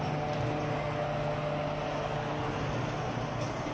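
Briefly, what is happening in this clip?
Barn machinery running with a steady low hum, and a few sharp knocks scattered through.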